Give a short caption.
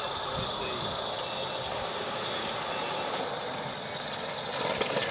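A 16mm-scale live steam locomotive running on a garden railway, with a steady steam hiss and light mechanical noise as it approaches. Voices talk indistinctly in the background.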